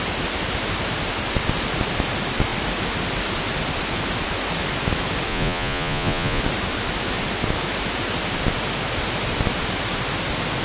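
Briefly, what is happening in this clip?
Steady, even static hiss, brighter toward the high end and unchanging throughout, with no engine or other sound in it: the camera's audio recording failed.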